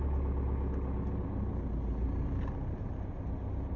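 A vehicle driving: a steady low rumble of engine and road noise as it moves through a junction.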